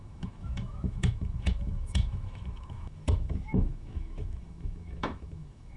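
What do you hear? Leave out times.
Small hand tools clicking and tapping against screws and 3D-printed plastic parts while screws are driven in by hand: irregular light clicks.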